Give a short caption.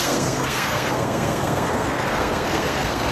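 Wind rushing over the microphone of a moving quad bike (ATV), with the quad's engine running underneath.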